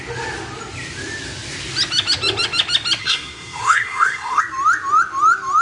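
Masked laughingthrush (Hong Kong poksay) calling. About two seconds in comes a fast chatter of short, sharp notes lasting about a second, then a run of seven loud whistled notes, each sweeping upward.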